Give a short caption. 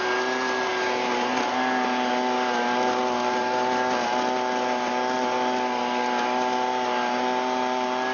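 Husqvarna 125BV blower-vac's small two-stroke engine running at high speed, with the vacuum tube held to dry leaves.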